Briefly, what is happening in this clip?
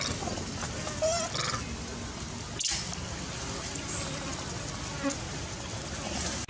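Insect-like buzzing over a steady low hum, broken by a few brief sharp sounds.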